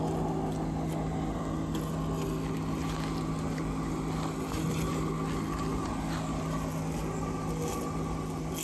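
Terramow Vision robotic lawn mower running in its mowing phase: a steady electric motor hum.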